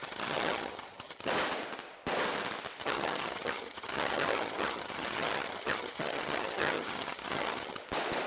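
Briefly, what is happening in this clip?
Röder 'Billich & Willich No.3' 25-shot, 25 mm firework battery firing.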